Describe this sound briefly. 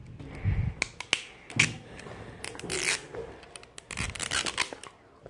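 Plastic-coated paper wrapping of an L.O.L. Surprise! ball being picked at and torn open by hand: scattered crinkly crackles and several short tearing rips.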